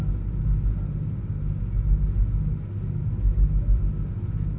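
Steady low rumble of a Russian-built hydrofoil under way, heard inside its passenger cabin, with a slight regular pulsing in the drone.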